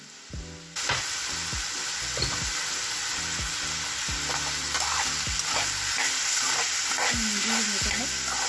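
Diced raw plantain sizzling in hot oil in a frying pan while a spoon stirs it, the spoon scraping and clicking against the pan. The sizzle comes in suddenly about half a second in and then holds steady.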